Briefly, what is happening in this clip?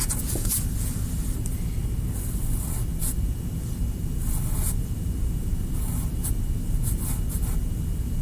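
Drawing strokes scratching on paper in short, irregular runs over a low steady hum.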